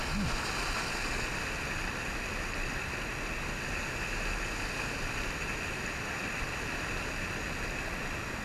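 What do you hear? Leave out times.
Rapids of a trout stream rushing over rocks, a steady, even hiss of moving water.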